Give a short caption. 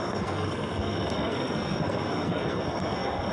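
Fireworks display.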